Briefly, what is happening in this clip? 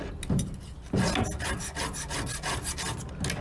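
Hand file rasping across the cutting teeth of a skip-tooth chainsaw chain on its bar, in short separate strokes with pauses between them.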